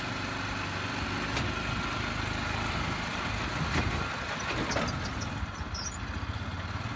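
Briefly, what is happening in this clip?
Polaris Ranger 500 fuel-injected utility vehicle's engine running steadily under load as it tows a wheeled mobile home.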